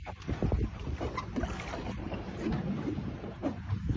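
Wind buffeting the microphone on a boat at sea, an uneven low rumble with water noise from the hull.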